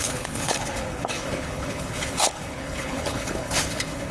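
A cleaver chopping red onion on a wooden chopping board: a handful of separate, irregular knocks, the loudest about halfway through. Under them runs a steady buzz of flying insects.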